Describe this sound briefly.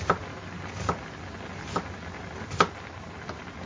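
Water-based chili sauce simmering in a nonstick frying pan, with small popping ticks from the bubbles.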